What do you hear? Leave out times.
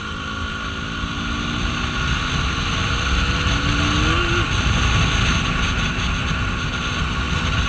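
KTM RC 390's single-cylinder engine under way on the road, buried in heavy wind rush on the microphone.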